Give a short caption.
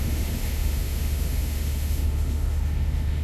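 Steady low rumble of a car driving, heard from inside the cabin, with a hiss of tyres running through shallow floodwater on the road.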